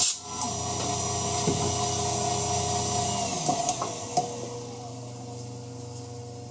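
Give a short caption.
Treadmill-motor-driven mini mill running.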